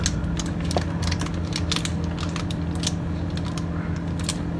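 Irregular light clicks and taps of fingers typing on a smartphone, over a steady low hum.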